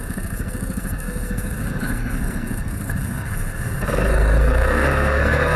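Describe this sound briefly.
ATV engine running under way on a rough, leaf-covered dirt trail, with the machine's rattles and jolts over the ground.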